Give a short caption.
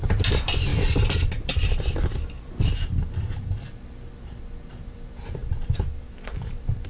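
Hands handling computer hardware.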